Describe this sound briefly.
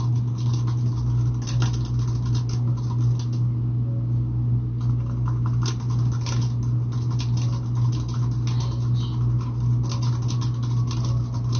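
Typing on a computer keyboard: quick runs of key clicks in flurries with short pauses, over a steady low hum.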